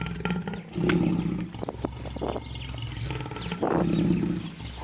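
Lion growling from cover in a thicket: two deep, loud growls, one about a second in and another near four seconds in.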